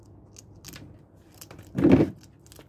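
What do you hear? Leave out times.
Hedgehog crunching dry cat-food kibble: quick runs of sharp, crisp crunches in bouts, with short pauses between.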